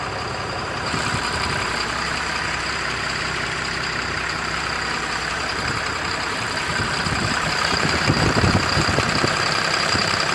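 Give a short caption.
Tata 3718 truck's newly installed Cummins BS4 six-cylinder diesel engine running at idle after the engine replacement, with a steady high whine over it.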